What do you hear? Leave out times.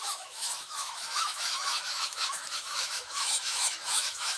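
Muscovy ducks calling.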